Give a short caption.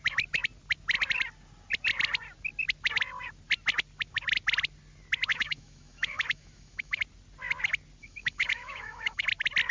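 Quail calling.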